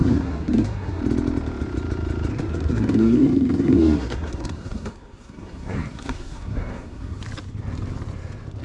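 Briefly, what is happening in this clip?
Two-stroke enduro dirt bike being ridden, its engine revving up and down over and over, with hard bursts of throttle.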